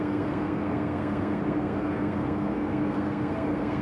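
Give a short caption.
MTR Island Line M-Train electric metro train running between stations, heard from inside the car: a continuous rumble of wheels on rail with a steady electrical hum.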